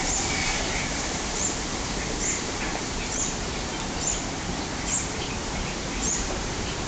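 Short, very high chirps repeated steadily a little faster than once a second, a small animal's call, over faint background hiss.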